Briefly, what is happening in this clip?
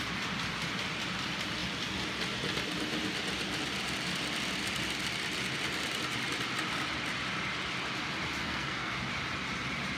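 Several OO gauge model trains running on the layout's track: a steady whir of small motors and wheels on the rails.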